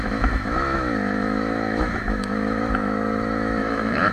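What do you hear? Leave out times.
Engine of a Polaris quad running under way, its pitch rising and falling over and over as the throttle opens and closes.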